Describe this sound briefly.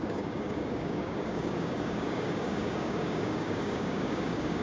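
Steady rushing cabin noise of an MD-90 airliner climbing just after takeoff, heard from the first-class cabin: mostly airflow, with the rear-mounted engines kept quiet up front.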